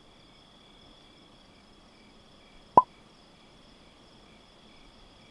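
Insects trilling steadily in the background, with a second insect chirping about twice a second. A single sharp knock about three seconds in is the loudest sound.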